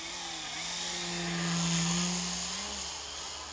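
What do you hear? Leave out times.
Skywing MXS radio-controlled aerobatic plane's motor and propeller running.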